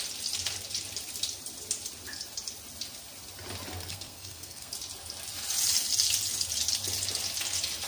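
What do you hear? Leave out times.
Masala potato bondas deep-frying in hot oil in a kadai.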